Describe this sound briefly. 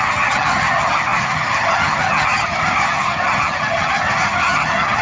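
Dense, unbroken din of a large crowd of waterbirds calling at once, many goose-like honks overlapping without pause.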